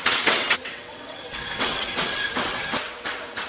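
Woodworking machinery working a round wooden cable-drum flange: a run of knocks and clatter a few times a second, with a steady high whine for about a second and a half in the middle.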